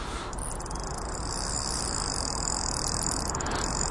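Fishing reel giving a fast, high-pitched ticking while a hooked fish is played on the float rod, over a low steady rumble.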